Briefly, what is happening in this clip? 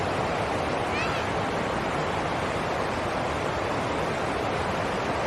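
A rocky stream rushing over a low ledge into small whitewater rapids: a steady, unbroken rush of water.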